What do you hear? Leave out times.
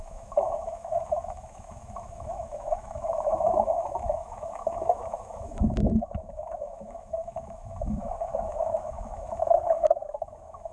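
Muffled underwater sound from a camera held under the water while snorkelling: water gurgling and sloshing against the housing.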